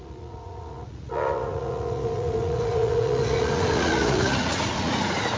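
Amtrak GE Genesis locomotive's multi-tone air horn sounding two blasts as the train passes, the second longer and louder, its chord dropping in pitch as the locomotive goes by. The rumble and clatter of the passenger cars rises under it, and the sound cuts off abruptly near the end.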